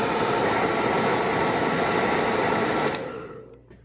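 Hair dryer blowing steadily, switched off about three seconds in and winding down.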